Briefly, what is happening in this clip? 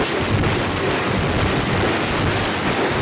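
A troupe of drums beaten with sticks, playing loud, dense drumming that overloads the microphone into a steady roar of noise.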